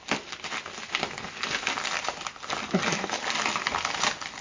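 Priority Mail flat rate envelope being torn open and crinkled by hand: a sharp rip right at the start, then steady crinkling and tearing of the stiff envelope.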